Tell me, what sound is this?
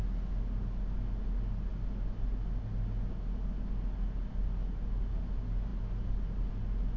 cargo hold ventilation
Keeping the cargo chilly.
ambience, ambient, atmosphere, claustrophobic, cold, cosmic, drone, field-recording, hyperdrive, hyperspace, industrial, interior, interstellar, lounge, relaxing, sci-fi, soundscape, space, spaceship, ventilation, vessel